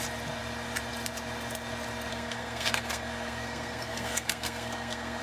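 Paper-backed vinyl stencil sheet with application tape rustling and crackling as it is handled and lifted off the CNC bed, with short sharp crackles about two and a half seconds in and again a second and a half later. Under it, a steady low hum.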